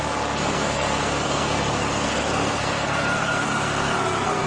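Air-cooled V-twin engine of a Generac-built Honeywell standby generator, running steadily just after starting; about four seconds in, its pitch begins to fall. The unit has been shutting down on overspeed.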